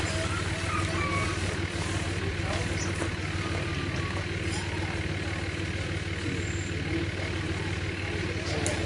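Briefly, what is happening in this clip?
A steady low engine hum, unchanging throughout.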